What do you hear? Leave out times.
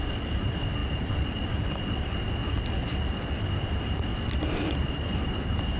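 Crickets trilling steadily in a high, fast-pulsing tone over a constant background hiss.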